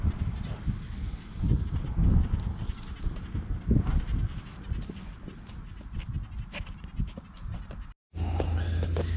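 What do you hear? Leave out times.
Wind buffeting the microphone in irregular gusts of low rumble, with scattered light clicks and rustles.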